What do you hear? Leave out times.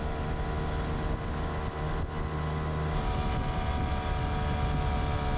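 A 9.9 hp outboard motor pushing a small boat away upstream.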